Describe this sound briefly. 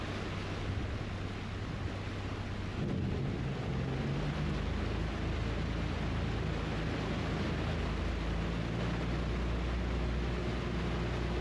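Passenger ferry's diesel engine running with a steady low drone over the churn of its propeller wash and wind, with a couple of brief louder surges along the way.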